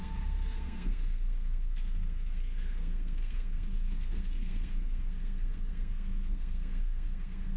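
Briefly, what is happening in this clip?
Interior of an Ikarus E91 city bus on the move: a loud, steady low rumble of engine and road noise.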